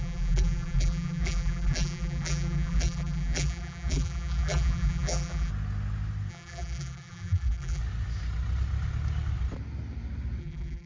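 A motor or small engine running with a steady low drone that stops about nine seconds in, with about ten sharp knocks at roughly two a second over its first half.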